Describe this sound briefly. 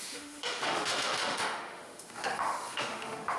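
Hydraulic floor jack being pumped up by its long handle under an ATV on a steel lift table.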